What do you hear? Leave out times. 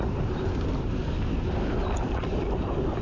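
Wind buffeting the microphone: a loud, steady, low rumbling noise, with a few faint clicks over it.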